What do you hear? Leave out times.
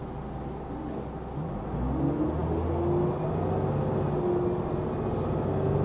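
Orion V city bus heard from inside the cabin: the diesel engine and drivetrain run steadily, ease off briefly.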